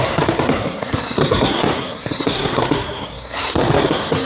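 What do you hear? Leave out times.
Aerial fireworks going off in a fast barrage of bangs and crackling.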